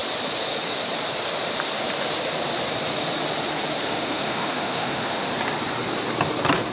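Steady high-pitched hiss of a summer insect chorus in woodland, with two short clicks near the end.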